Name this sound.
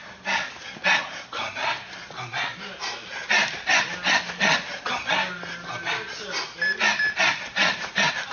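jump rope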